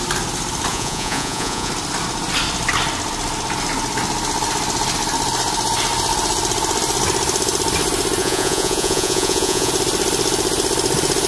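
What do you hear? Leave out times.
Cellophane overwrapping machine running.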